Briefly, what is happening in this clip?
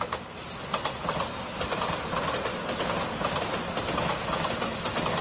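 The Shiokaze limited express, a five-car electric train in Anpanman livery, passes by.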